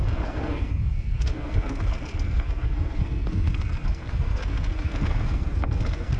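Wind buffeting a GoPro's microphone as a mountain bike runs fast down a dirt trail: a steady rush over low tyre rumble, with scattered clicks and knocks from the bike over bumps.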